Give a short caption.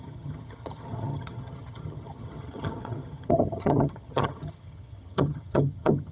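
A lobster gillnet hauled by hand over the side of a wooden fishing boat.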